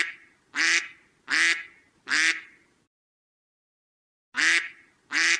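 A duck quacking: four short quacks about three-quarters of a second apart, a pause of about two seconds, then two more quacks near the end.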